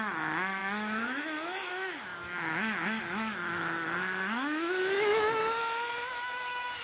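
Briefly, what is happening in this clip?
Ported .18 two-stroke nitro engine of an RC buggy, revving up and dropping back over and over as the buggy accelerates and slows.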